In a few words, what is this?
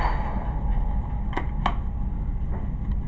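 room hum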